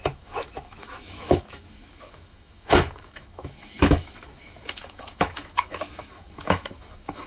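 Scattered clicks and knocks of plastic parts being handled and fitted into the opened housing of a Tefal steam generator iron during reassembly, the two loudest knocks about three and four seconds in.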